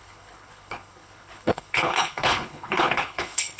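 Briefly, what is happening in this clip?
Metal table knife clinking and scraping against the inside of a glass jar as it is worked down the sides through milk, pepper and cheese. Two single clinks come first.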